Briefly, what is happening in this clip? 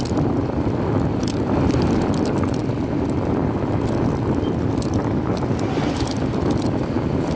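Steady engine and road noise from a moving motorcycle, with wind buffeting the phone's microphone.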